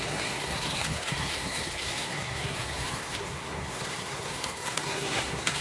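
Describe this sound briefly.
Truck-mounted water pump unit running steadily with a constant low hum, mixed with water gushing from its discharge hose.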